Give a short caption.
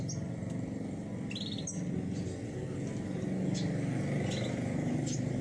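Small aviary finches chirping: short, high chirps now and then, over a low steady background rumble.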